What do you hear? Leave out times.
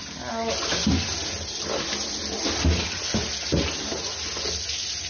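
Kitchen faucet running water into a plastic tub in the sink, splashing as the tub is emptied and refilled.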